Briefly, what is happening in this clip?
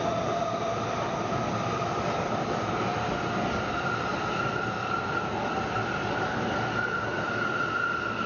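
A train running past on the tracks, its rumble carrying a steady high-pitched ringing tone that drifts slightly in pitch.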